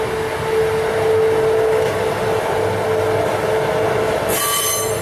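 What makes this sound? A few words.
electric train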